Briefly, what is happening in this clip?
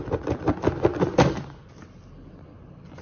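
A tight-fitting rigid cardboard box lid being shaken and worked loose by hand.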